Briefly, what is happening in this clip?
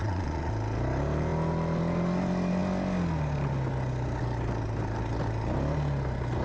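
ATV (quad bike) engine heard from the rider's seat, its pitch rising and falling as the throttle is opened and eased.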